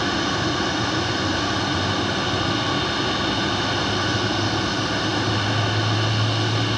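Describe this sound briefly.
Boeing 737 MAX 8 jet whine, a steady sound made of several high tones.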